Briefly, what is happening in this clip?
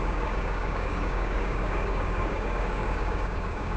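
Boat engine running steadily, a constant low hum that holds the same speed throughout.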